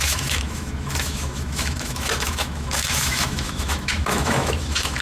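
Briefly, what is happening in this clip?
Scattered short knocks and clicks over a low steady hum.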